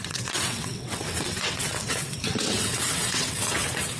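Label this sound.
bubble wrap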